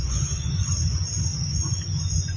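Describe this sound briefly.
Shallow stream water trickling over gravel, with insects chirping in a fast, even pulse.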